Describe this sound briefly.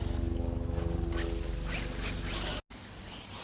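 FTX Carnage RC truck with a brushless motor, driving over grass and leaves.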